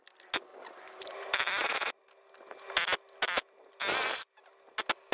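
Pneumatic air chisel hammering in short bursts against a seized diesel fuel injector to work it free, fired about seven times, the longest burst about half a second. A steady faint hum runs underneath.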